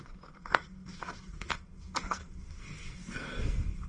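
Steel shotgun choke tubes clicking against each other and the hard plastic case as one is lifted out: about four light, sharp clicks roughly half a second apart, then a soft handling rustle near the end.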